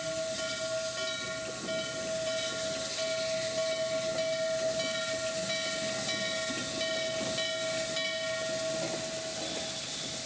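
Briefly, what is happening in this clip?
Norfolk & Western 611 Class J 4-8-4 steam locomotive under way.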